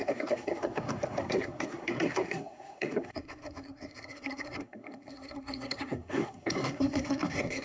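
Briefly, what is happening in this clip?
A Makita sliding miter saw runs and cuts shallow grooves in a pine board.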